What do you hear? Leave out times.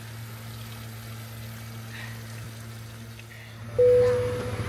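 Small rock garden waterfall splashing steadily into its pool, under a constant low hum.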